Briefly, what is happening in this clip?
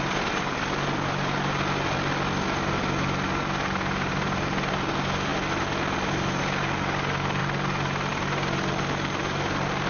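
AH-64D Apache attack helicopters running: a steady drone of rotors and twin turboshaft engines with thin high turbine whine tones, holding even throughout.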